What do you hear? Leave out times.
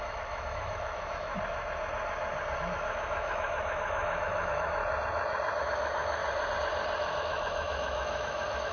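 Heljan O gauge AC railcar model's DCC sound decoder playing a diesel railbus engine running sound through its small onboard speaker.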